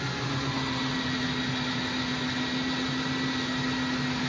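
Cordless drill running steadily under load, its bit boring deeper into a block of 2x4 lumber.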